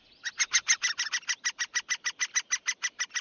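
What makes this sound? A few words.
woodpecker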